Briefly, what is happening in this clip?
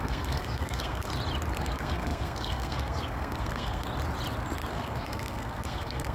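Horse grazing: many short, crisp, irregular tearing and crunching sounds as it crops and chews grass, over a low steady rumble.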